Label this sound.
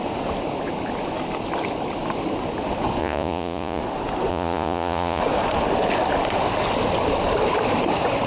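stream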